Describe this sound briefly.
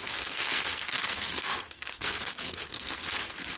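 Small plastic bags of diamond-painting drills crinkling and rustling as they are handled and sorted, with a few brief pauses.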